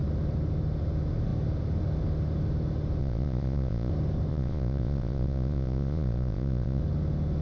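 Light aircraft's piston engine droning steadily in cruise, heard inside the cockpit.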